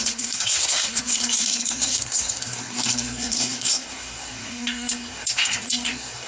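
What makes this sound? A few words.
metal parts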